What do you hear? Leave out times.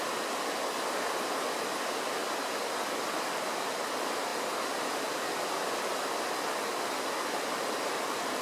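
Steady, even rushing hiss with no separate sounds in it, unchanged throughout, with a faint thin high tone held underneath.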